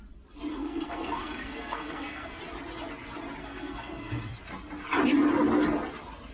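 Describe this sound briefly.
Toilet flushing as a cat paws at the flush lever.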